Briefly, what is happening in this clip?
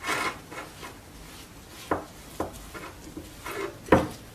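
Metal spoon scraping and clinking against a ceramic bowl in irregular strokes, stirring a thick paste of soft butter, sugar and cinnamon.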